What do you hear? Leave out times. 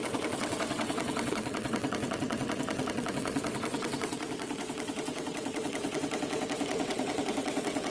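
Märklin 4159 twin-cylinder model steam engine running steadily on live steam, belted to a small dynamo: a fast, even beat of exhaust puffs and moving parts.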